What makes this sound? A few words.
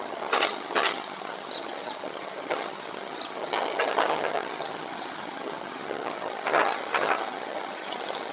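otters and water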